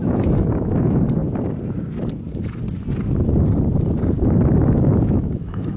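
A horse's hoofbeats over a steady low rumble.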